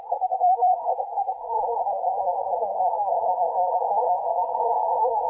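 Morse code (CW) from the Kenwood TS-890 receiver on the 15 m band. A keyed tone beeps in dots and dashes for about two seconds, then a fainter signal at slightly lower pitch keys for a few seconds more. Both sit in the hiss of band noise, narrowed by the radio's 500 Hz CW filter.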